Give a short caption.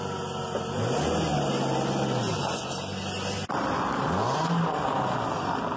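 A small hatchback car driving away.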